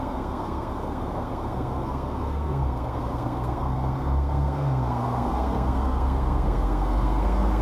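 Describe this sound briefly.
Hong Kong double-decker tram heard from on board: a low rumble and motor hum that grows as the tram gets moving along the rails.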